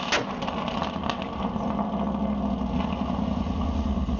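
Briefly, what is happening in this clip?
S550 Ford Mustang's exhaust, heard from right behind the tailpipes as the engine is revved hard.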